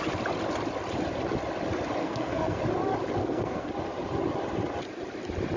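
Shallow seawater rushing and washing over rocks in steady surf, with splashing from a child wading through it near the start.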